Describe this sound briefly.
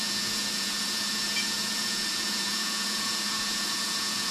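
Steady whirring hum with a thin high whine held at one pitch, and a few faint ticks scattered through it.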